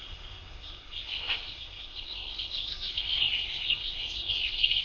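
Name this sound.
songbird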